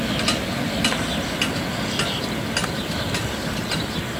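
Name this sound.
level crossing bell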